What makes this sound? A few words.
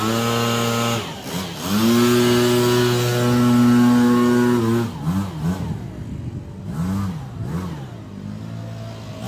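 leaf blower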